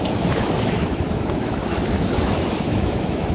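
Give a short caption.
Ocean surf washing in the shallows, a steady rushing wash with wind buffeting the microphone.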